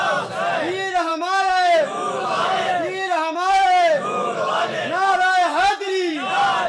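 A crowd of voices chanting a phrase in unison, repeated about every second or so, each call rising and falling in pitch. The chanting cuts off abruptly just before the end.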